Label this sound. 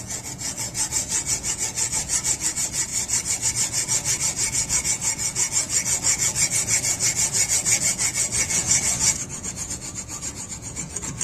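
hacksaw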